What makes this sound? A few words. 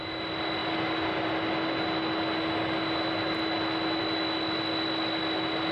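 jet engine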